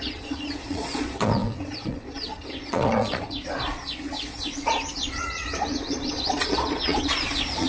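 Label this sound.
coconut knocking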